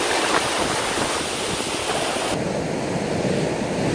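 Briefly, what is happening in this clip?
Ocean surf washing onto a sandy beach, with wind on the microphone.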